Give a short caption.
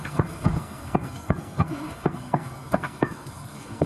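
Brake caliper being knocked and handled.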